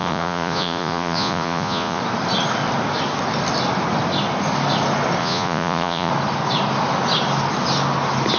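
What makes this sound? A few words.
bird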